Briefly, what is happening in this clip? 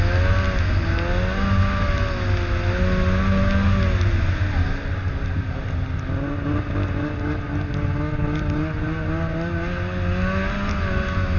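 Arctic Cat Firecat F6 snowmobile's two-stroke twin engine running under way, its pitch rising and falling with the throttle over a steady low rumble.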